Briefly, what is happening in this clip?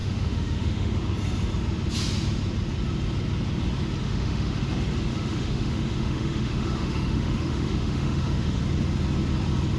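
Covered freight wagons of a long goods train rolling past: a steady low rumble and clatter of steel wheels on rail.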